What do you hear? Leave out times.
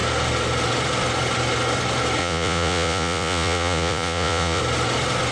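A steady, unchanging mechanical drone with several constant tones and a slow, even pulse in its low end.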